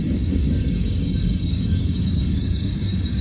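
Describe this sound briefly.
Freight cars of a manifest train rolling past with a steady rumble of wheels on rail.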